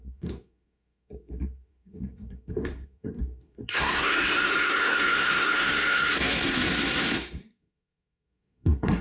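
A Philco cordless drill/driver's motor spins up about three and a half seconds in and runs steadily for about three and a half seconds with its chuck gripped by hand, turning harsher in its last second. Before it come a few clicks and knocks of the tool being handled.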